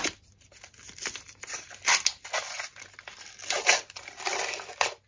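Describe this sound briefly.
Paper wrappers being peeled and torn off chocolate-dipped wafer cones: irregular spells of crinkling and tearing with sharp crackles, broken by short pauses.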